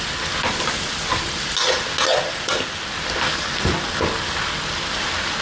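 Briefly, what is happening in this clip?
Kale and pork stir-frying in a wok.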